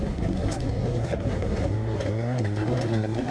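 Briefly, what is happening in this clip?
Fiat competition car's engine heard from inside the stripped, roll-caged cockpit, revving up and falling back again and again through gear changes and corners, with brief lifts of the throttle. A steady rush of tyre and dirt noise runs underneath.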